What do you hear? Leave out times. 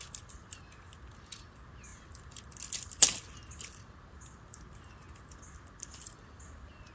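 Dry twigs and branches being snapped by hand into kindling: a run of small crackles and clicks.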